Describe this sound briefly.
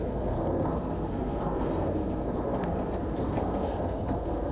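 Dishwasher mid-wash, heard from inside the tub: water from the spray arms splashing steadily over the dishes and the camera housing, with a steady low hum of the wash pump underneath.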